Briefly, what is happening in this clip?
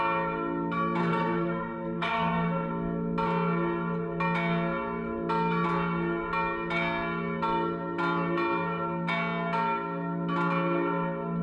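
Three swinging bronze church bells cast in 1988 by the Felczyński foundry of Przemyśl, tuned to f′, b′ and d″ and weighing about 850, 450 and 250 kg, ringing together in a full peal.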